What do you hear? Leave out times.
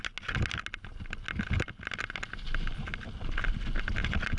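Mountain bike descending fast on a rough dirt trail: tyres rolling over packed dirt and loose stones, with constant irregular rattles and knocks from the bike over bumps, and a low wind rumble on the microphone.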